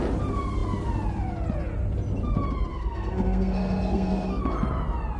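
A series of siren-like wails, about one each second, each sliding down steadily in pitch and overlapping the next, over a low steady hum.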